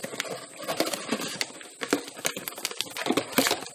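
Packet sachets and a cardboard box rustling and crinkling as a sachet is pulled out of the box by hand, with scattered small clicks and scrapes.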